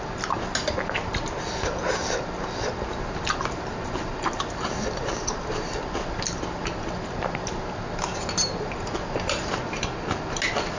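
Close-miked chewing of a mouthful of khanom chin rice noodles in coconut-milk curry with raw leafy greens: soft, quiet chewing with many small wet mouth clicks scattered throughout.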